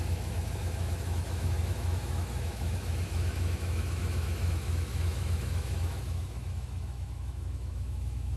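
1981 Chevrolet C10 Silverado pickup's engine idling steadily, with a strong even low hum; the higher sounds thin out about six seconds in.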